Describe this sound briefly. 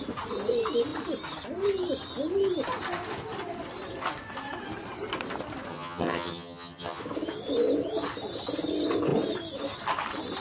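Several caged fancy pigeons cooing in repeated low phrases that come in bouts, over a constant high twittering of small birds chirping.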